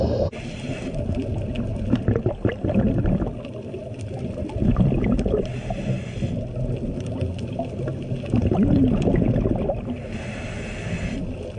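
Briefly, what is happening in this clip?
Underwater recording: a steady low rumble of water moving against the camera housing.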